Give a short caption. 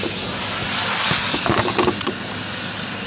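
Pressure-washer jet spraying water into the coil of a wall-mounted split air conditioner's indoor unit: a steady hiss, broken by a few short knocks and taps.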